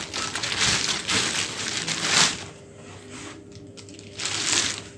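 Thin clear plastic bag crinkling and rustling as a sneaker is pulled out of it and handled, in uneven bursts with a quieter stretch in the middle.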